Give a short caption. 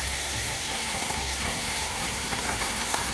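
Bathroom sink tap running into a plastic jug.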